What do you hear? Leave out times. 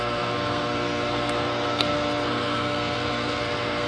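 Steady electrical mains hum, with a handful of sharp clicks from wire strippers cutting and stripping small wires.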